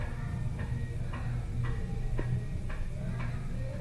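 Steady, even ticking, about two ticks a second, over a low steady hum.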